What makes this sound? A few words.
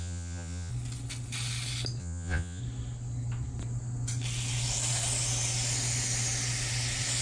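aerosol spray can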